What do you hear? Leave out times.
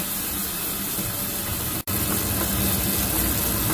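Chicken and tomato sauce bubbling and simmering in a stainless steel pot, with a wooden spoon stirring through it and knocking against the pot.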